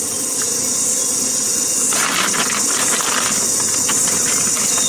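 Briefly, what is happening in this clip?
Steady high chirring of crickets in the grass. Over it come short rustles of food packaging and clicks of utensils.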